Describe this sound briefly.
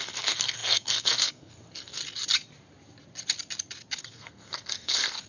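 Dry leaf crackling and rustling in irregular, crackly bursts as a kitten plays with a dry leaf on a stalk held in a person's hand, with short lulls between flurries.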